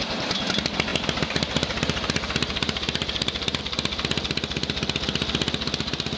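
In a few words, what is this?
tractor engine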